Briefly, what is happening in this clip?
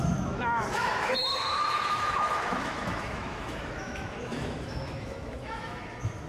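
Volleyball rally in a gymnasium: several sharp hits and bounces of the ball with players calling out.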